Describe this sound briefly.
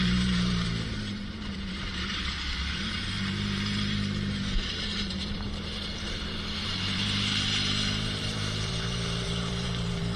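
Four-wheel-drive truck engine heard from inside the cab, its note dropping away and picking up again several times as the throttle comes off and back on. Tyres crunch over beach gravel and pebbles underneath it.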